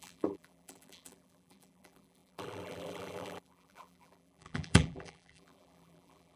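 Desk work with pen and paper: scattered small clicks and taps, a steady rasp lasting about a second some two and a half seconds in, and a sharp thump about five seconds in, the loudest sound.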